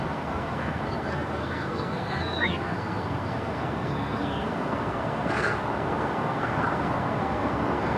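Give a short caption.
Steady outdoor rush of noise with wild birds calling over it: scattered thin, high whistles and short sliding calls, plus some coarser caw-like calls.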